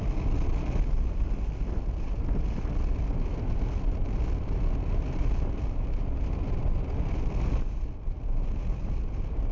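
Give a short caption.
Steady road noise inside a moving car: tyre and wind rumble, heaviest in the low end, with a few brief dips.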